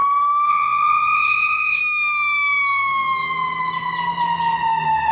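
Ambulance siren on the wail setting: one slow sweep that rises for about two seconds and then falls steadily for the rest.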